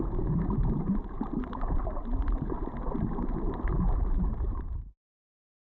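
Muffled underwater sound recorded while snorkelling over a coral reef: water sloshing and gurgling with a low rumble and scattered sharp clicks. It cuts off suddenly about four and a half seconds in, leaving silence.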